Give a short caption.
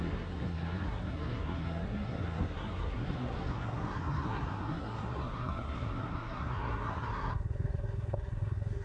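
Motorcycle engine running at road speed with wind noise on the microphone.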